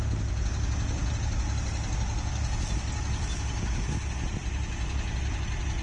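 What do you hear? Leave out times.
1964 GMC pickup with its 305 V6 driving on a gravel road: steady engine and tyre noise under a heavy low rumble.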